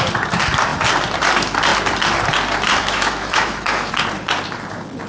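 Church congregation clapping: a dense scatter of hand claps that thins out and dies away near the end.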